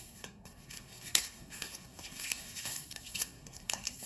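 Glossy photocards and paper album inserts being handled and sorted by hand: soft rustling with a few light clicks of card edges, the sharpest a little over a second in.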